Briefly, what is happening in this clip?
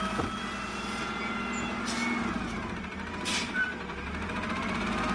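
Freightliner M2 garbage truck with a CNG engine and a Labrie Minimax side-loader body, its engine running with a steady hum and a higher whine that wavers in pitch.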